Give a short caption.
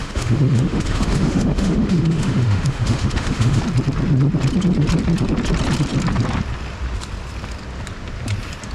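Mountain bike riding down a rocky dirt trail: knobby tyres crunching over dirt and stones, with many sharp rattles and clacks from the bike over bumps and a steady low rumble.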